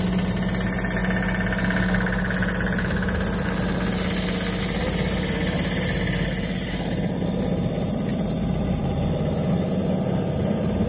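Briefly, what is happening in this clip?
Automatic furniture sewing machine running with a steady mechanical hum.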